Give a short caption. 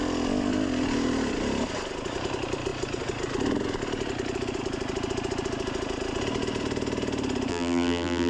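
Dirt bike engine revving up and down repeatedly as the throttle is worked, with brief drops in engine speed in between.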